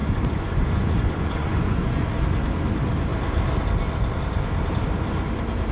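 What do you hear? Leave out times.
Semi truck's diesel engine running as the tractor-trailer maneuvers at low speed to back into a loading dock, heard from a camera mounted outside the cab, with a steady rumble that covers the whole sound.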